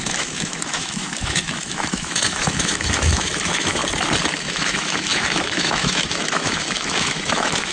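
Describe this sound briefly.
Footsteps crunching on a gravel path, a continuous run of crisp, irregular crunches.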